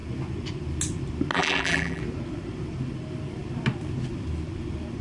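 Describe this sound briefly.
Hands handling nylon fishing line and small metal tackle on a table: faint rustling and a few small sharp clicks.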